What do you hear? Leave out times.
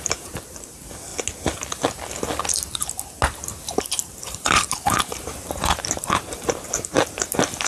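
A chunk of white clay coated in wet grey clay being bitten and chewed, with many sharp crunches at irregular intervals.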